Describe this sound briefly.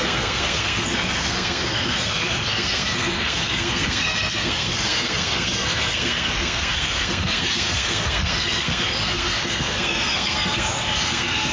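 Steady low background rumble with small birds chirping over it.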